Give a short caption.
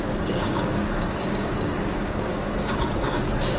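Pot of beef yakhni stock at a rolling boil with rice just added, bubbling with many small scattered pops and crackles.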